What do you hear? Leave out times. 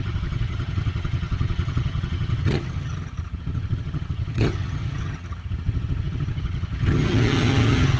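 Ducati Monster 1200S's 1198 cc L-twin engine breathing through a full Termignoni carbon exhaust with the diffusers fitted ("quiet mode"), starting up and idling.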